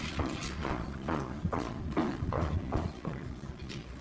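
A clip-clop hoofbeat effect: a run of short, hollow knocks, about three a second, imitating a horse's trot.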